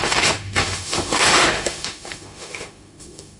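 Plastic packaging of a cross-stitch kit rustling and crinkling as it is opened, in short bursts that die away about two seconds in.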